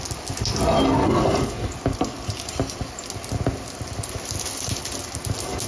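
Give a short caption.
Wooden spatula scraping and tapping against a non-stick frying pan as it loosens the edge of an omelette, with light sizzling from the egg cooking underneath.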